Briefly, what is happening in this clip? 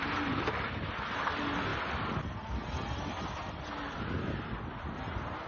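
Car engine revving up and down repeatedly under a steady rush of tyre and wind noise, with wind buffeting the microphone.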